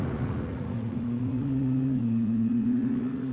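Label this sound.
snowmobile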